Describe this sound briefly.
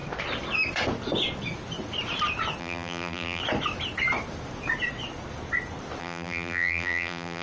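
Young chickens peeping, a steady string of short high calls, with a few sharp knocks among them.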